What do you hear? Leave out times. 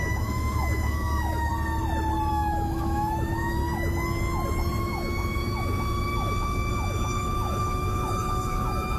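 Fire rescue truck's siren heard from inside the cab while under way.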